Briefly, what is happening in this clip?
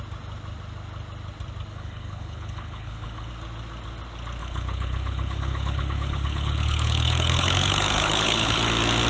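Aviat Husky A1-B's Lycoming O-360 four-cylinder engine and propeller running at low power.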